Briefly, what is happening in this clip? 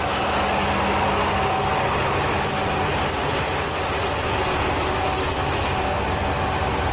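A Kanto Railway Joso Line diesel railcar arriving.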